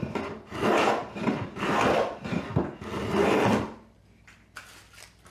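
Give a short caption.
Wooden plow plane cutting a groove along the edge of a board in quick, short, repeated strokes, each a brief scrape of the iron lifting a shaving.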